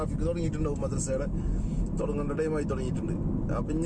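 A man talking inside a car's cabin, over a steady low rumble of engine and road noise from the car he is driving.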